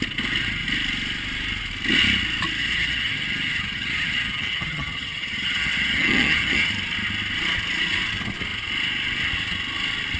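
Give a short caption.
Dirt bike engine running along a rough trail.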